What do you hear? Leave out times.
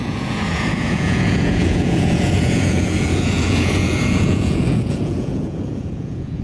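Boeing 737-800's CFM56 jet engines heard across the airfield.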